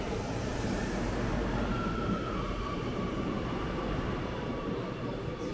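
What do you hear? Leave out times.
Amsterdam metro train pulling into the platform: rumbling wheels on the rails, with a whine from the drive and brakes that dips slightly in pitch as it slows.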